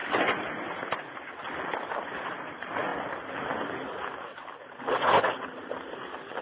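A 4x4 crawling up a rocky dirt track: a rough, steady rumble of engine and tyres crunching over stones, with two loud, sharp bumps about five seconds apart.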